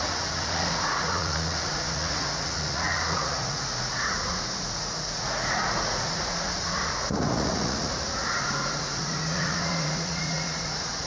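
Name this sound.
mangabey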